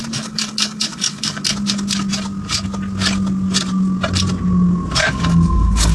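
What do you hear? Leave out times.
Runs of small metallic clicks and clinks from a wrench and hand tools working the winch power-cable terminal nuts.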